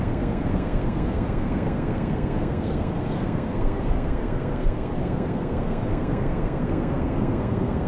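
Steady rushing outdoor ambient noise, with faint high chirps now and then and two short calls near the end.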